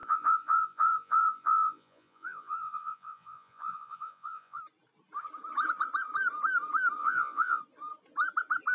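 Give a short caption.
Zebra dove (perkutut) calling.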